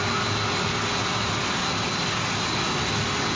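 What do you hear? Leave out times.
PVC profile extrusion line running: a steady machine hiss and drone with several thin whining tones, some fading in and out.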